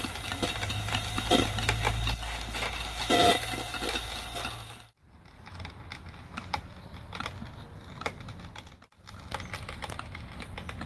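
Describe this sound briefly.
Stuart James Coombes model steam engine running, with a quick, light clicking and ticking from its moving parts.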